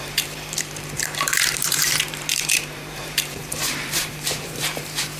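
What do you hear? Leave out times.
Eggs being cracked into a well of semolina on a marble counter: a few short crunchy bursts.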